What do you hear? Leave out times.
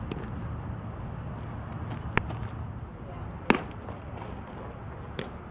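Baseball bat striking pitched balls in batting practice.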